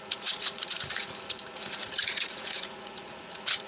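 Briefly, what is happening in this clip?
Heavy packaging tape being picked at and peeled off cardboard packaging: irregular crackles, scrapes and rustles, over a faint steady hum.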